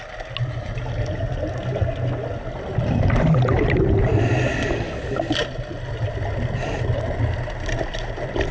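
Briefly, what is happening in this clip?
Scuba diver breathing through a regulator underwater.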